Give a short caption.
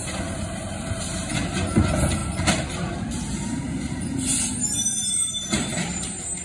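Automated side-loader garbage truck working a curb line: the diesel engine runs steadily under hisses typical of air brakes and repeated sharp knocks and bangs from the hydraulic arm and carts.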